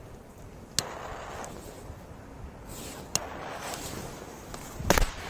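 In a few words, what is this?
firecrackers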